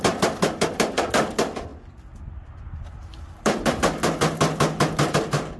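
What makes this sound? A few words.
rain gutter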